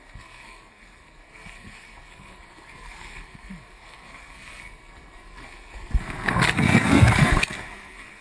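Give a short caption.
River water splashing and gurgling right at the microphone at the water's surface, as a swimmer floats through a small rapid.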